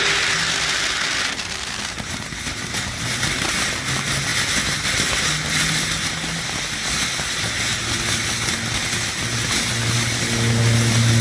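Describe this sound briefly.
American Forever ground fountain firework from Sky Bacon Fireworks burning, a steady hiss of spraying sparks.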